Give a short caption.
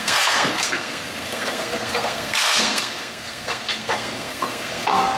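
Hands and tools working at a water heater's PEX fittings. There are three short scraping, swishing noises.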